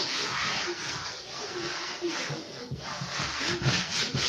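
A cloth rubbing back and forth across a tabletop in quick repeated strokes, wiping off stray paint.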